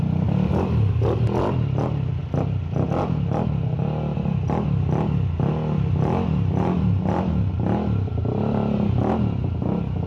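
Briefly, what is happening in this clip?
Yamaha NMAX v1 scooter's single-cylinder engine, bored out to 230cc with a JVT cylinder head, running loudly through a JVT aftermarket exhaust with an uneven, pulsing sound.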